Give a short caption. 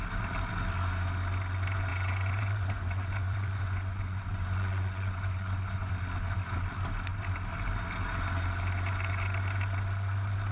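Briggs & Stratton LO206 single-cylinder four-stroke go-kart engine running steadily at racing speed, picked up by a camera on the kart's front fairing.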